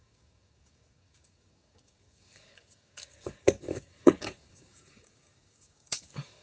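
Stampin' Blends alcohol markers being capped, set down and picked up on a desk: plastic caps clicking and marker barrels knocking. A cluster of sharp clicks about three seconds in, and two more near the end.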